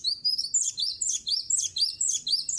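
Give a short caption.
Cinereous tit (gelatik batu / wingko) singing.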